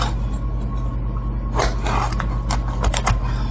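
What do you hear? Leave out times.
Long curved knife cutting through a baked mandel bread loaf on an old metal cookie sheet: irregular slicing and scraping, with a few sharp clicks as the blade meets the pan.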